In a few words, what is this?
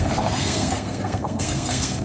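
turntable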